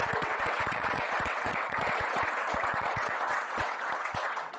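Small audience applauding, loud, with separate sharp claps standing out; it dies away near the end.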